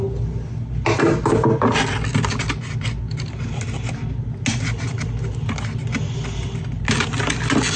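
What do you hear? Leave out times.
Cardboard toy box being handled and opened by hand.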